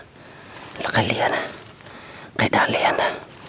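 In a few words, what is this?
whisper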